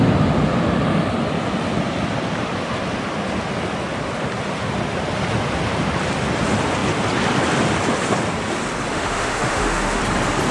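Small waves washing and breaking over rocks at the water's edge, with wind buffeting the microphone.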